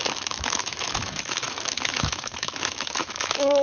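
Clear plastic candy packet crinkling and crackling as it is handled and pulled at. A short hummed vocal sound comes near the end.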